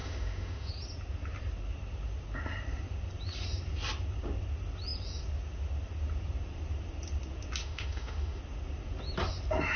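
A few sharp clicks of pliers and a zip tie as the tie is pulled tight to snug a metal CV boot clamp, over a steady low hum. Faint bird chirps come and go a few times.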